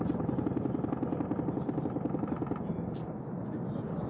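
Helicopter overhead, its rotor making a fast, even chop that eases off about three seconds in.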